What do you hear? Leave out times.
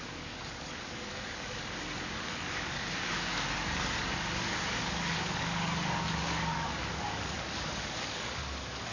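Steady rain falling on a street, with motor vehicle engines passing.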